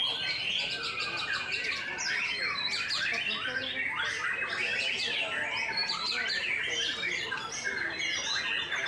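White-rumped shama (murai batu) singing a dense, continuous stream of rapid chirps, rising and falling whistles and fast trills.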